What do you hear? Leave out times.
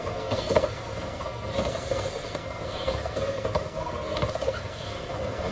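Gym cardio machine running under a steady workout.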